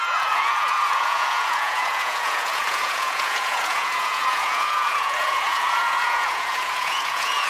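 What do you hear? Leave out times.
A large audience applauding with cheering voices over the clapping.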